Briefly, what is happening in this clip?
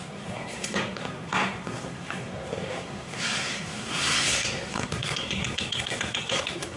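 Cats feeding at a plate with faint scattered ticks of eating.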